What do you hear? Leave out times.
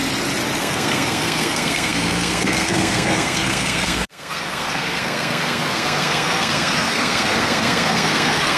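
Heavy rain falling steadily on a road and puddles, an even hiss.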